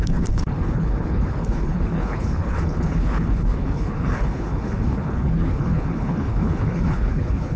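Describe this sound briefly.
Steady road and engine noise inside a moving car's cabin: an even low rumble with no marked changes.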